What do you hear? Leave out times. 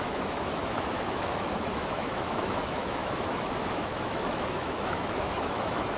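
Steady, even rushing noise with no separate sounds standing out.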